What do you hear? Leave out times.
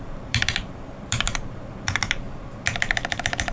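Mechanical keyboard with lubed Mauve linear switches in a full aluminum plate, under GMK doubleshot ABS keycaps, being pressed with one hand.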